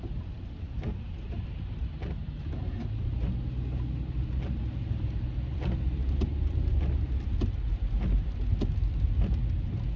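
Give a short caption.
A car's cabin while driving on a rain-soaked freeway: a steady low rumble of road and tyre noise, with raindrops tapping on the windshield throughout.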